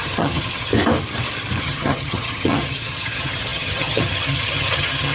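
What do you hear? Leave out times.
Masala paste sizzling as it fries in a nonstick pot, with a wooden spoon knocking and scraping against the pot while stirring.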